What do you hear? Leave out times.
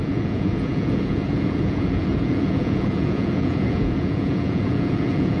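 Steady cabin noise of a Boeing 737-800 taxiing: the low rumble of its CFM56 engines at taxi power mixed with a constant hum, heard from inside the cabin.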